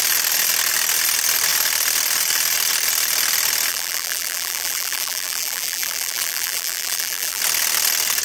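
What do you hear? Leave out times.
An air compressor's motor runs with a steady drone that grows slowly louder.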